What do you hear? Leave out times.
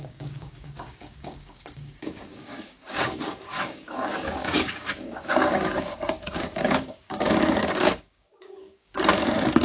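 Fast fingertip tapping and scratching on the plastic buttons and panel of an exercise machine's control console, in a lo-fi recording.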